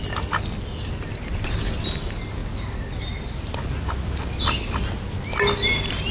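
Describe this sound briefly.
Small garden birds singing and chirping throughout, with high quick trills and tweets.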